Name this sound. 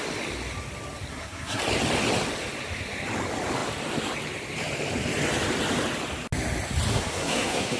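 sizzling wok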